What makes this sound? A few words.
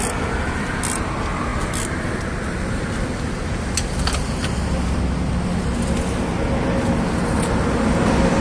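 ratchet wrench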